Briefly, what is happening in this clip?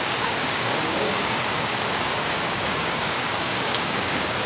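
Heavy downpour: a steady, loud hiss of rain pouring onto a road and pavement that are running with water.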